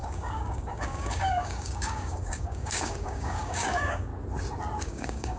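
Chickens clucking, short calls scattered throughout, while a shovel digs into soil around a blackberry root crown, with a sharp strike of the blade about two and a half seconds in.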